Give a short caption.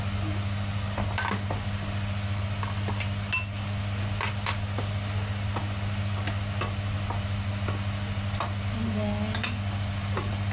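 Chopped chicken sizzling in a nonstick frying pan as a wooden spatula stirs and scrapes it, with scattered sharp taps of the spatula against the pan.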